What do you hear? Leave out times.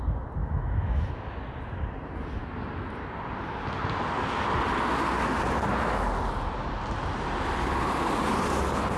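Cars passing one by one on the bridge roadway, each a rush of tyre and engine noise that swells and fades, about four passes over a steady city traffic background, on a damp road surface.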